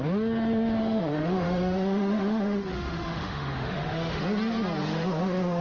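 Yamaha YZ125 single-cylinder two-stroke motocross engine, heard from a camera on the bike, revving hard under racing throttle: the revs climb and hold high, drop briefly at each throttle lift or gear change, and climb again, several times over.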